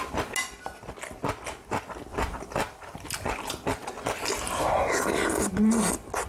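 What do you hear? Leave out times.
Close-up eating sounds of two people at a meal: chewing and lip smacking, with frequent clicks of chopsticks and spoon against ceramic bowls and a cast pot. A longer run of mouth noise.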